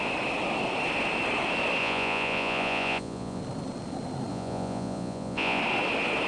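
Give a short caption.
Jet aircraft engine noise.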